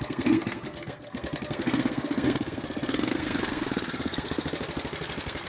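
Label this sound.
ATV engine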